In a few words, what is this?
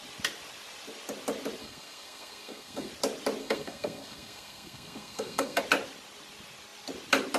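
collet chuck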